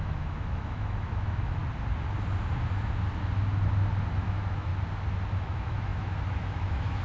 little forest near the street with bugs
walking around little forest near the street
field-recording, ambience, traffic, forest